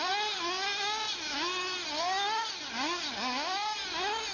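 Radio-controlled buggy's small engine revving up and down again and again, its pitch rising and falling about twice a second as the throttle is blipped.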